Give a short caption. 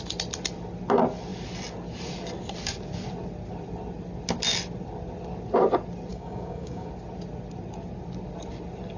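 Laminated steel padlock being handled, its metal parts clicking and clacking.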